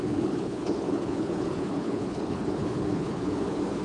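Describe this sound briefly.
Steady low rumble.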